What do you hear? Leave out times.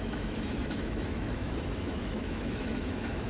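Union Pacific freight trains rolling past: intermodal well cars stacked with containers go by close, with a manifest train crossing the bridge behind.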